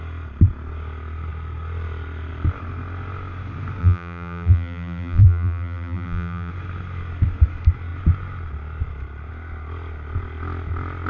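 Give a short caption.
Dirt bike engine revving up and down as it is ridden around a motocross track, heard from a helmet-mounted camera, with scattered sharp knocks.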